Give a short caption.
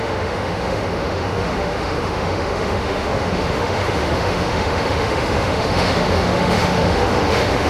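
CFR 060-DA (LDE2100) diesel-electric locomotive passing by.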